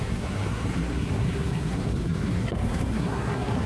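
Steady low road rumble of a car heard from inside the cabin while driving, with a single sharp click a little under three seconds in.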